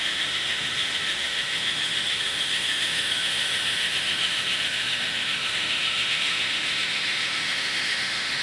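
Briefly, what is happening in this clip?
Model trains running on a layout: a steady mechanical rattle of small metal wheels and running gear on the rails.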